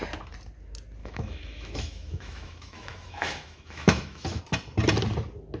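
Handling noise: irregular taps, knocks and rustles as things are picked up and moved, with a sharp knock about four seconds in.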